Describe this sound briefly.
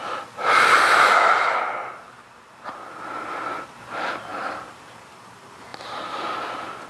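A man's heavy breathing under exertion while holding a glute bridge.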